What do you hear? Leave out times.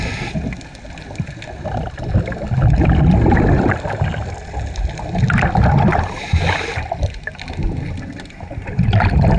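A diver breathing through a regulator underwater.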